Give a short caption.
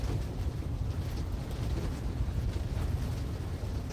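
Steady low rumble of road and engine noise inside the cabin of a moving vehicle, with faint scattered rattles.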